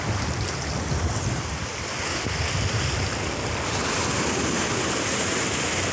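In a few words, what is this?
ocean waves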